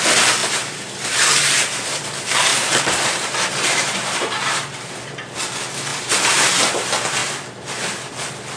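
Plastic packaging wrap rustling and crinkling in repeated bursts as it is pulled off a bicycle wheel.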